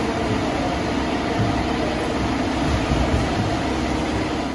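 Steady mechanical din of a motorcycle service workshop: a low hum under a broad hiss, which stops abruptly at the very end.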